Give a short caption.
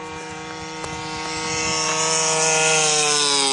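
Engine of a radio-controlled F6F Hellcat scale model on a low pass.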